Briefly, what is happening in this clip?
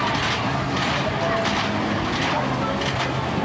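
Mine-cart style coaster car rolling along its steel track with a repeated clacking, over the voices of a fairground crowd.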